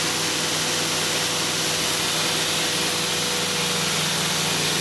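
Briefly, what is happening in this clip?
2x72 belt grinder running with a 120-grit belt: a steady hiss of the moving belt with a constant whine and motor hum. A steel knife blank is pressed flat against the belt on the platen and ground lengthwise.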